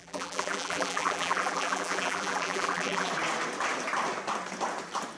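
Audience applauding, starting just after the beginning and easing off near the end.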